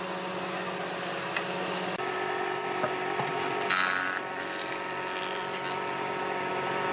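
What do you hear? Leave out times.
Combination jointer-thickness planer running with a steady motor hum while its cutter head planes rough wooden boards. The cutting noise rises and falls as each board passes, with a few abrupt changes between passes.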